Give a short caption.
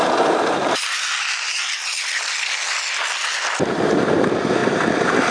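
Skateboard wheels rolling over rough asphalt, a steady gritty rolling noise broken by a few sharp clacks of the board.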